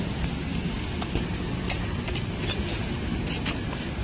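Steady low rumbling noise on a handheld phone microphone while walking outdoors over paving, broken by scattered sharp clicks, the loudest about one and a half seconds in.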